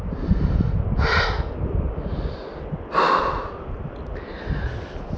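A person breathing hard, three heavy breaths about two seconds apart, catching her breath after a steep uphill climb. Wind rumbles low on the microphone underneath.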